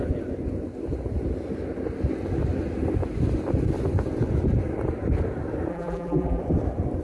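Wind buffeting the microphone: a steady low rumble with irregular gusts.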